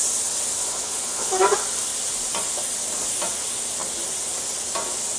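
Chopped onions sizzling steadily in a hot stainless steel pan, with a wooden spoon stirring and scraping the browned fond up from the bottom. A short pitched sound cuts in about one and a half seconds in.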